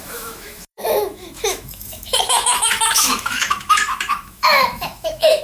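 A baby laughing in repeated short bursts, with a couple of high falling squeals midway.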